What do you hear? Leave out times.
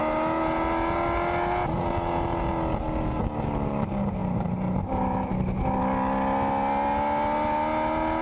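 Race car's engine at racing speed, its pitch climbing under acceleration and falling as it slows for corners.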